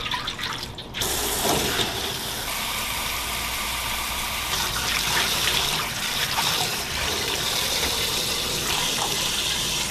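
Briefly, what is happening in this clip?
Sink tap running onto salad greens in a perforated stainless-steel colander, water splashing through the leaves.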